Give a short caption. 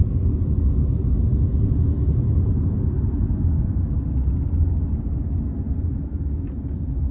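Steady low road and engine rumble of a moving taxi heard from inside the cabin.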